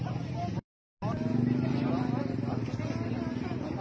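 Onlookers' voices talking, cut by a sudden half-second dropout about a second in; after it a vehicle engine runs steadily close by under the voices.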